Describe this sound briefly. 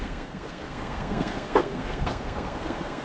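Sailboat under way at sea.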